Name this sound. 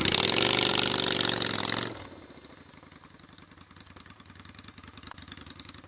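motorcycle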